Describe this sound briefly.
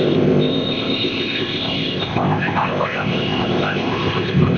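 Busy street traffic of motorcycles and cars moving slowly in a crowd, with vehicle horns tooting several times and loud voices shouting throughout.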